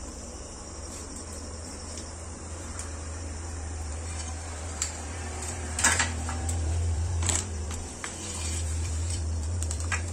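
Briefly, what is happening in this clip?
Crickets chirping steadily over a low hum.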